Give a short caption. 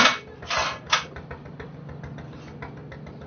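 Sharp metal taps and clinks in quick runs of several strokes with pauses between, as steel coil damper springs are fitted into the hub of a truck clutch disc.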